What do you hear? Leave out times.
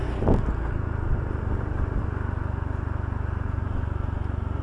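Steady engine and road noise of a vehicle travelling along a road, heard from on board.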